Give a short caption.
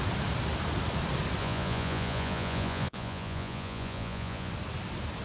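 Tahquamenon River rapids and waterfall rushing: a loud, steady noise of falling and churning water.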